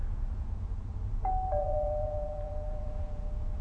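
Two-tone ding-dong doorbell chime: a higher note, then a lower note a quarter second later, both ringing on and fading out over about two seconds.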